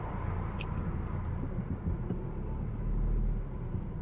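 Car moving slowly while being manoeuvred into a parking spot, heard from inside the cabin: a steady low engine and road rumble, with a brief low swell about three seconds in.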